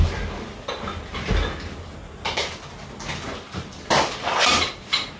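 Irregular scraping, knocking and clattering of wooden ceiling lath and ceiling material being pried and pulled out by hand, in scattered bursts that grow louder about three and a half seconds in and again near the end.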